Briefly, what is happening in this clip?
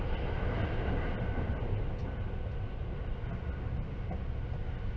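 Inside a JR 681 series limited express electric train running at speed: a steady low rumble and rushing of wheels on rails.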